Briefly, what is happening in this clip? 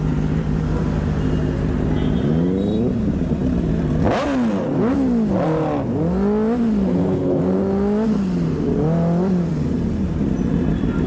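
Inline-four sport motorcycle engine revved again and again over a steady idle.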